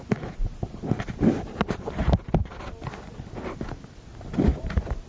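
Irregular clicks, knocks and a few dull thuds of hands handling and moving things about, with no steady machine sound.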